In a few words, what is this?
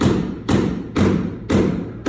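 thuds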